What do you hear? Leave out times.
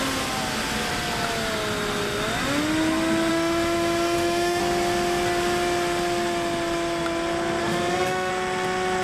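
Electric motor and propeller of a Bixler 3 RC plane, heard from an onboard camera in flight, with wind rushing past the microphone.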